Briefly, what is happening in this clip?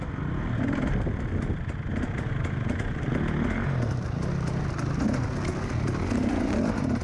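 Enduro dirt bike engine heard close up from on the bike, revving up and down without a break.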